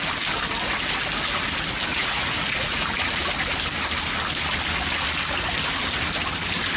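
Steady rain falling: an even hiss with scattered drips and splashes.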